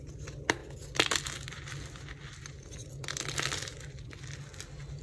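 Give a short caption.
Dyed gym chalk blocks crumbled and crushed between bare fingers: irregular crisp crackles and snaps with powdery rustling as the pieces break apart.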